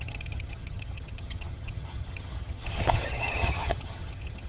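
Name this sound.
fishing reel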